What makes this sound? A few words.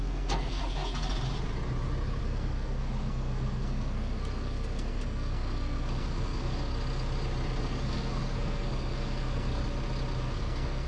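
bulldozer engine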